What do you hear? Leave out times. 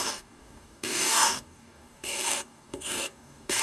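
A white-bladed knife cutting through packed kinetic sand.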